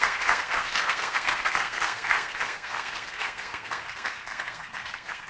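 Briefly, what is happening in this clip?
Audience applauding.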